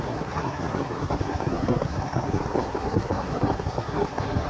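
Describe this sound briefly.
Wind buffeting the microphone, over the steady road and engine noise of a car moving at speed.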